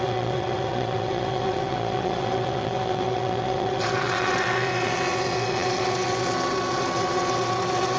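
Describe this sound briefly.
A JET jointer running with a steady motor hum.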